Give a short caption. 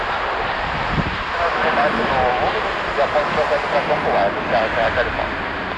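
Steady wind noise on the microphone mixed with the distant, continuous sound of a Gulfstream G550 business jet's turbofan engines on final approach.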